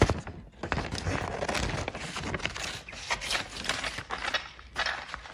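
Scissors cutting paper: a run of short, irregular snips.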